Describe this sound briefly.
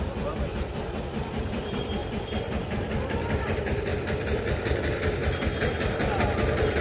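Busy open-air market crowd: many voices talking at once over a steady low rumble.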